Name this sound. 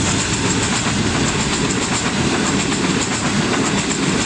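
train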